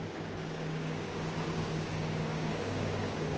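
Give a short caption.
Formula powerboat running at speed through choppy water: a steady engine note over rushing water and spray.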